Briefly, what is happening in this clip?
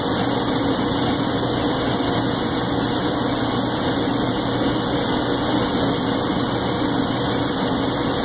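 A steady mechanical drone with a low hum and a few faint steady tones, unchanging throughout: a motor or machine running.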